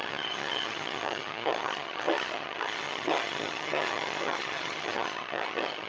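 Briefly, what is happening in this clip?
A moving passenger train's wheels clattering over rail joints, heard from an open coach door: a steady running rumble broken by many irregular sharp clicks and knocks.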